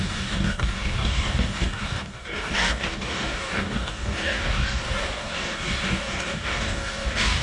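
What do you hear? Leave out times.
Traxxas TRX-4 RC crawler driving over rough grass, heard from a camera riding on the truck: its electric motor and gearbox whine, shifting in pitch with the throttle, over a heavy rumble from the tires and chassis on the bumpy ground.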